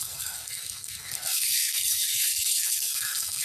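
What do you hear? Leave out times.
Bánh khọt batter sizzling in the hot cups of a bánh khọt pan.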